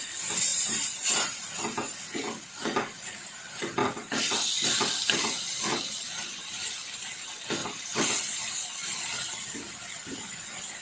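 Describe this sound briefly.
Chopped tomatoes, onion and garlic sizzling in oil in a stainless steel frying pan. A wooden spatula scrapes and knocks against the pan again and again as they are stirred.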